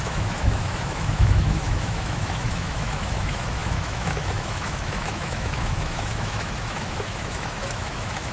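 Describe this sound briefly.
Gentle, light rain falling steadily, a dense even patter of drops.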